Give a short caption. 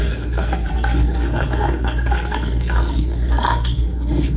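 Water poured from a stainless saucepan into an insulated stainless steel bottle, a faint, steady filling sound.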